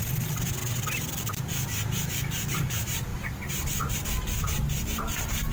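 Quick, repeated rubbing strokes of a work glove sliding along a thin fishing rod, faint, with short bird chirps now and then.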